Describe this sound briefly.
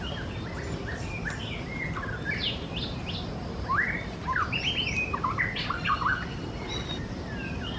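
Small birds chirping, giving quick runs of short twittering calls in bursts through most of the stretch.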